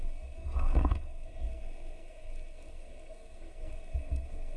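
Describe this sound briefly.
Muffled underwater rumble of water moving around a GoPro housing as a spearfisher swims up with a speared dentex, broken by many sharp knocks and clicks from the fish, spear shaft and gun being handled.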